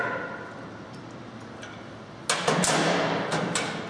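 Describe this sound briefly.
Sharp metallic knocks on steel machine parts during assembly of a rock picker, about ten of them spread irregularly, each ringing out briefly.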